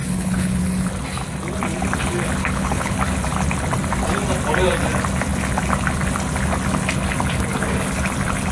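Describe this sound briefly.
Doenjang jjigae (soybean paste stew) bubbling at a rolling boil in a pot, over a steady low hum.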